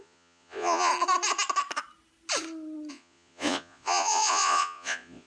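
Baby laughing hard in two bursts of rapid, breathy laughs, each about a second long, with a few shorter laughs near the end.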